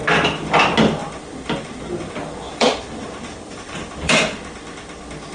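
The wire dish rack of a Maytag portable dishwasher is slid back in with a few light clacks, then the dishwasher door shuts with one loud clunk about four seconds in.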